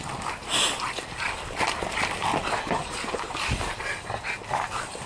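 Two French bulldogs and a person running across wood mulch and brick pavers: irregular footfalls and scuffs, with dog noises mixed in.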